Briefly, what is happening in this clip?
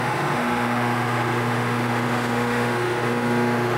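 Microwave oven running while it heats a cup of water: a steady, low electrical hum with several even overtones, unchanging throughout.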